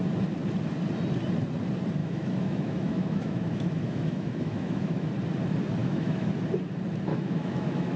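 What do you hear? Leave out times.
Cabin noise inside a Boeing 777-300 on takeoff.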